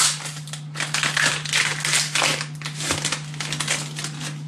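Foil wrapper of a Pokémon TCG booster pack crinkling in irregular bursts as it is handled and opened, loudest right at the start. A faint low steady hum runs underneath.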